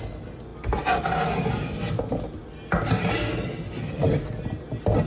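Chopped vegetables being scraped off a wooden cutting board into a metal pot, in three scraping sweeps with pieces knocking into the pot.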